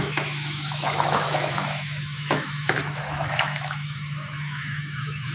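A spatula stirring thick chicken and potato curry in an aluminium pressure cooker, the gravy sloshing, with several light knocks of the spatula against the pot. A steady low hum runs underneath.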